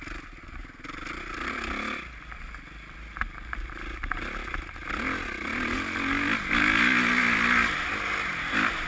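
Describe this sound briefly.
Motocross bike engine running under way, its pitch rising in a long climb four or so times as the rider accelerates and falling back between them.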